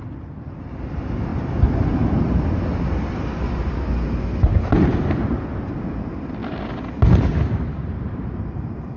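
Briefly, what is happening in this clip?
Fireworks going off: about a dozen sharp bangs at uneven intervals, two of them in quick succession, each trailing off in a low rumbling echo.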